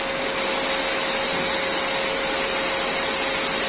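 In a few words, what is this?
air pump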